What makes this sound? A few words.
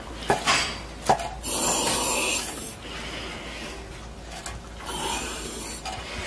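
breathing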